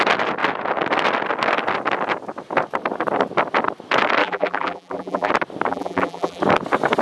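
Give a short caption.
Wind buffeting the microphone.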